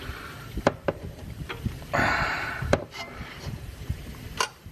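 Steel spanners clinking and knocking against each other and the suspension as they are fitted to a ball-joint nut, a few separate sharp knocks with a brief scraping rush in between.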